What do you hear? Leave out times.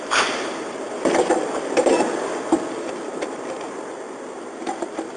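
A hand handling items in a cup noodle vending machine's dispensing compartment.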